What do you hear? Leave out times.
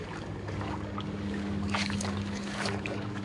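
Rubber boots squelching and crunching over mud and oyster shells at low tide.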